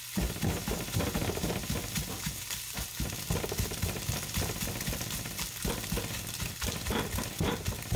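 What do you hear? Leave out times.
Scrambled eggs sizzling in a hot oiled frying pan.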